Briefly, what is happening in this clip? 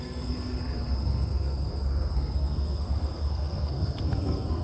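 Insects trilling steadily in one unbroken high tone, over a continuous low rumble.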